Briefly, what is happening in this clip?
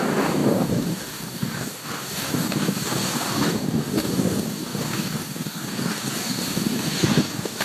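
Wind rushing over the microphone of a phone carried down a ski slope, mixed with skis sliding and scraping on snow.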